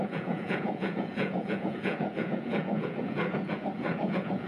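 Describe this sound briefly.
Caprotti-valve-geared BR Standard Class 5 steam locomotive working hard with a train: a fast, steady rhythm of sharp exhaust beats, with the coaches' wheels clattering over rail joints.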